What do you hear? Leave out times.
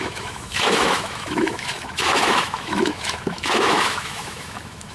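Water being bailed with a plastic bucket.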